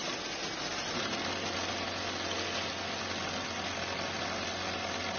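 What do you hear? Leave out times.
Popcorn bottle-filling and packaging line running: a steady din of conveyor and filler machinery.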